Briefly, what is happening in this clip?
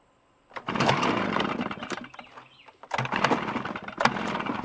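Stihl BR 350 backpack blower's two-stroke engine being pull-started on choke. It fires in two short bursts that die away.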